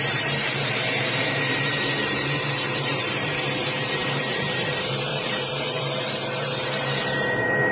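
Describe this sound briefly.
CNC plasma cutting torch cutting 2 mm hot-rolled steel plate: a loud, steady hiss from the arc and its air, with one short break.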